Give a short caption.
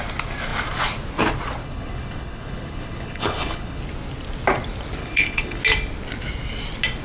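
Brass bore brush on a cleaning rod scrubbing back and forth inside a 9mm pistol barrel.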